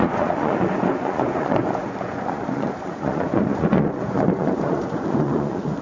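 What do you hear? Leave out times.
Steady rain.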